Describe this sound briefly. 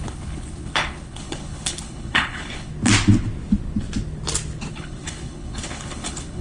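Cards and packaging handled on a table, giving scattered sharp taps and knocks.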